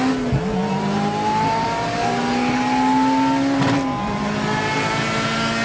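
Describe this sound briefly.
Car engine at full throttle, accelerating hard through the gears.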